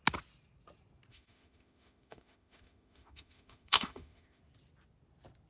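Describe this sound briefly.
Dry sticks and twigs being handled and snapped.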